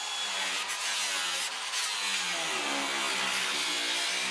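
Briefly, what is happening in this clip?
Electric power tool working on the sheet steel of a truck cab.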